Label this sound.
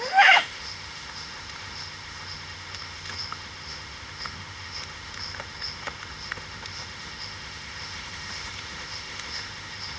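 outdoor ambience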